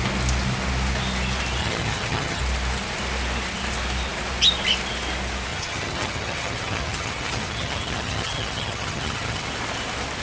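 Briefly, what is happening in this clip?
Steady patter of rain, with a few short chirps from a caged red-whiskered bulbul.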